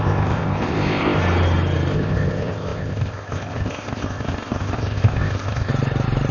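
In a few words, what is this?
vehicle engine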